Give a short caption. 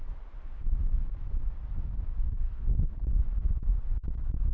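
Loud wind buffeting on the microphone: a heavy low rumble that surges and dips like gusts.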